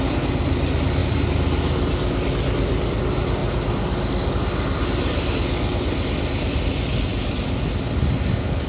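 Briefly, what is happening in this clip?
Union Pacific diesel locomotive engine running with a steady low drone as the locomotive pulls slowly away, the sound fading gradually.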